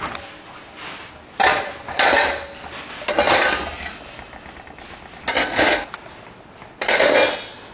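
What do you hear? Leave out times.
Irregular handling noises.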